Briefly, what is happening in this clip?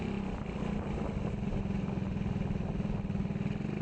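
Motorcycle engine running under way, with wind and road rush over it.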